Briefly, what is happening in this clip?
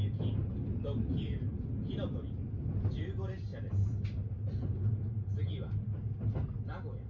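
Kintetsu Hinotori limited express train running at speed, a steady low rumble heard inside the passenger cabin. Indistinct voices of people talking are heard over it.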